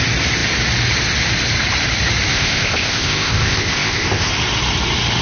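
Steady, even hiss over a low rumble, with one faint click a little over two and a half seconds in.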